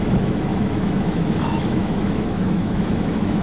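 Police cruiser at high speed, around 117 mph: a steady roar of engine, wind and tyre noise heard from inside the car.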